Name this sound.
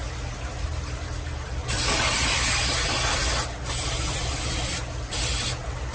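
cooking spray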